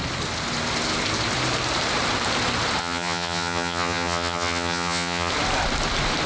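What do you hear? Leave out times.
Steady rain falling, with the fine ticks of individual drops hitting the ground and a wooden sawhorse.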